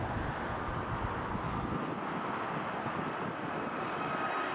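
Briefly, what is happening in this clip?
Jet engines of an Airbus A321neo climbing out at takeoff power: a steady loud rush of jet noise with a thin whine that slowly falls in pitch as the airliner moves away.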